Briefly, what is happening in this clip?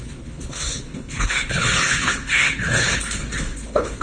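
Fawn pug playing with a crinkly leopard-print plush toy on a tile floor.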